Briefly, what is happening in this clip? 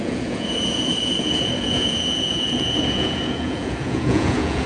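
CSX intermodal freight train's double-stack well cars rolling past: a loud low rumble of wheels on rail.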